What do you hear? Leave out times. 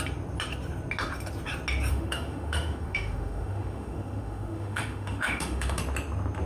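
Metal teaspoon clinking and scraping against a small cup and a glass while custard powder is spooned into cold milk and stirred in.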